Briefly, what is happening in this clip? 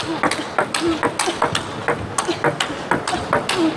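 Table tennis rally.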